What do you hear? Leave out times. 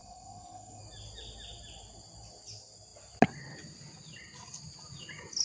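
Steady high-pitched insect chirring.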